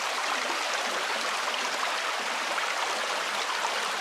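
Shallow woodland stream running over stones, a steady babble of flowing water.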